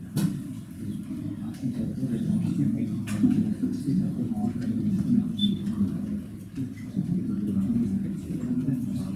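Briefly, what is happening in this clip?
Indistinct low murmur of people talking off-microphone in a room.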